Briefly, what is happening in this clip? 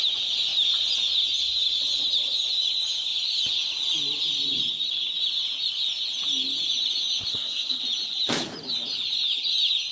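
Hundreds of newly delivered chicks peeping together in a dense, steady, high-pitched chorus.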